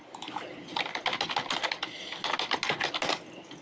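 Computer keyboard typing: quick runs of keystrokes in two bursts with a short pause between, as a search query is typed.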